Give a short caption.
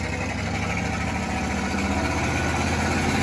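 1946 Ford logging truck's engine pulling away.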